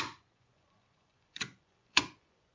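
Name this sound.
magnetic balls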